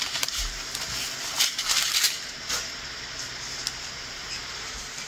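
Plastic packaging of a diamond painting kit crinkling and rustling as it is handled, with a few sharper crackles about one and a half seconds in.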